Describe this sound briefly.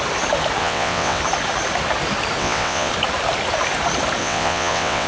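Shallow rocky forest stream flowing steadily over pebbles and stones.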